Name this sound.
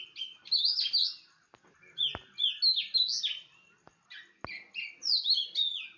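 bird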